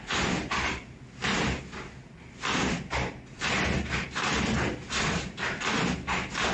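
Karate gi swishing and snapping with thuds as the hips are twisted sharply back and forth in the hip-rotation drill, a series of quick strokes about one to two a second.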